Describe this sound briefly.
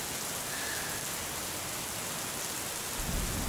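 Steady rain with rolling thunder.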